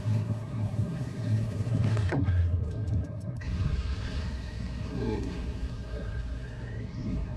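Street traffic: a motor vehicle's engine running past, rising in pitch twice as it accelerates, over a steady low rumble.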